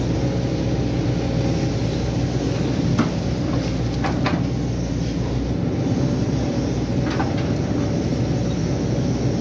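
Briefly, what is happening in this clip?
Hydraulic excavator's diesel engine running steadily under load as the arm and bucket dig and lift wet mud, with a few sharp knocks scattered through.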